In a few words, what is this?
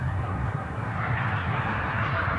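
airplane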